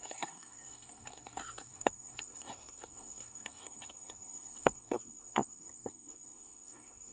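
A steady high insect drone, with scattered crackles of dry leaf litter and a couple of sharper snaps about halfway through as gloved hands pick mushrooms from among the dead leaves.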